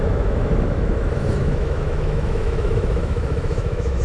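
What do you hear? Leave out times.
Wind rush and engine noise from a Yamaha XMAX 300 scooter being ridden.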